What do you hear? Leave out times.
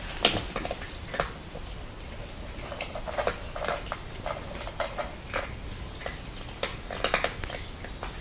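Kittens mewing.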